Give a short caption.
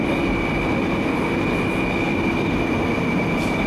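Metrowagonmash 81-760/761 'Oka' metro train heard from inside the car as it runs into a station, a steady rumble of wheels and running gear.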